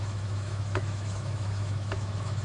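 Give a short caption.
Chopsticks stirring instant noodles and cheese in a pot, with six light clicks of the chopsticks against the pot, over a steady low hum.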